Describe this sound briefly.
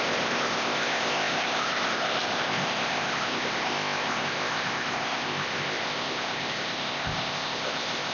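Shallow stream running over stones and gravel, a steady rush of water.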